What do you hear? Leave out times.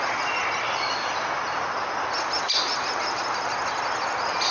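Birds chirping and a high, fast, buzzy trill over a steady hiss.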